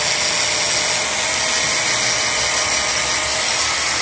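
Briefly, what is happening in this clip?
Small high-speed electric power tool running steadily with a continuous whine.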